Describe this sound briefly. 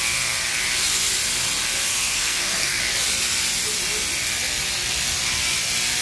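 Sheep-shearing machine running steadily, its handpiece, driven through a jointed drive arm, clipping through the fleece with a continuous mechanical chatter.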